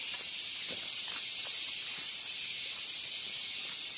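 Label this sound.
insects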